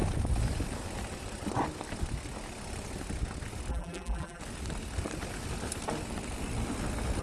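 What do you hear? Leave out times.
Electric mountain bike ridden down a wet, rooty dirt trail: a continuous low rumble from the tyres on the ground, broken by frequent clattering knocks as the bike hits roots.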